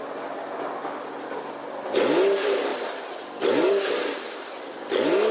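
BMW F30 335i ActiveHybrid 3's turbocharged inline-six breathing through a Remus aftermarket exhaust. It idles, then is revved three times in quick blips about a second and a half apart, each rising in pitch and falling back to idle.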